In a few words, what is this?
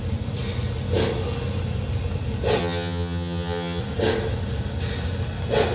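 model train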